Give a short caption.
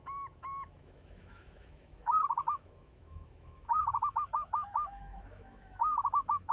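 Zebra doves (perkutut) cooing: phrases of rapid staccato coos.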